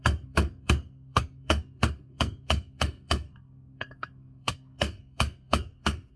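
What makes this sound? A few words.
hammer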